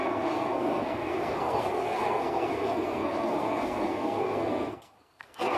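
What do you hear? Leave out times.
Bell-headed propane torch burning with a steady rush of flame as it chars trim planks.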